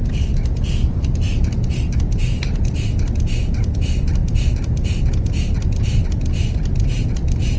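Mityvac hand vacuum pump being squeezed steadily, about two strokes a second, each stroke a short hiss of drawn air, as it pulls on a dash vent servo's vacuum line that is not holding vacuum. A steady low rumble runs underneath.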